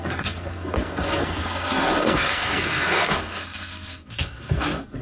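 A cardboard shipping box and its packaging being handled: rustling with a few sharp knocks and taps, the loudest knock about three seconds in.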